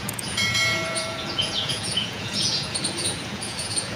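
Small birds chirping in the background. About half a second in, a short click is followed by a bright bell-like ding that rings for about a second and fades.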